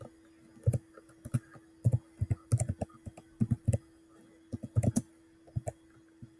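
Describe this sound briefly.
Computer keyboard being typed on.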